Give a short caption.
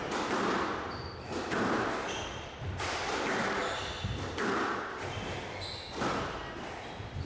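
Squash rally.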